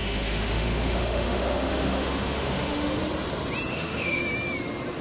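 Coach bus engine and tyres as the bus passes close by, a loud steady rumble that eases as it pulls away down the road. A short faint whistle sounds about three and a half seconds in.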